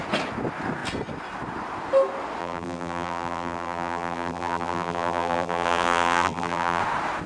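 Small narrow-gauge diesel locomotive running slowly closer, its noise growing louder toward six or six and a half seconds in. A brief horn toot sounds about one and a half seconds in.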